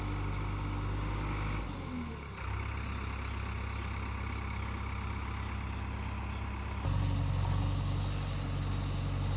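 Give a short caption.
JCB 3DX Eco backhoe loader's diesel engine running steadily under working load.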